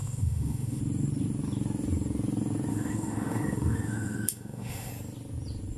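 A screwdriver clicking twice against a Stihl 070 chainsaw carburetor as its inlet-needle lever and spring are worked out. Under it is a low steady rumble that drops away at the second click, about four seconds in.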